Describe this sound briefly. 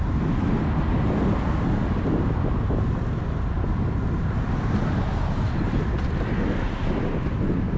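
Wind buffeting the camera microphone on a moving bicycle, a steady low rumble.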